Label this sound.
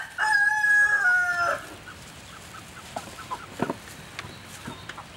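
rooster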